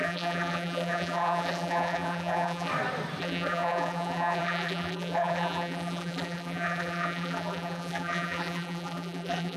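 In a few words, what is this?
dog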